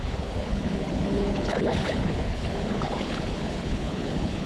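Wind rumbling on the microphone over water swirling and splashing where a hooked carp is being played close to the bank, with one short sharper splash about two seconds in.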